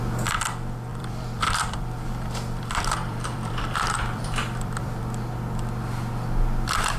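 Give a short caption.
Fast touch typing on a Redragon Kumara K552 mechanical keyboard with lubed Outemu Red switches.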